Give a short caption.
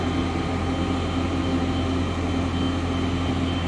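Steady engine hum of a self-propelled boat transporter carrying a yacht hull at a slow crawl, with a deep drone and several constant whining tones above it and no change in pitch or level.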